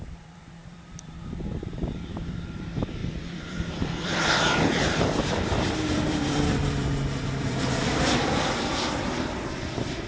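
Piper PA-46 single-engine propeller aircraft climbing out after takeoff and passing close overhead. The engine and propeller drone grows louder toward the middle and drops in pitch as the plane goes by.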